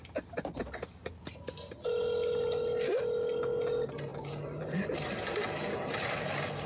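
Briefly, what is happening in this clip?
Ringback tone of an outgoing phone call heard over a phone's speaker.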